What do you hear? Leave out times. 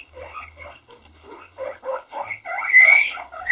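Guinea pigs wheeking for food.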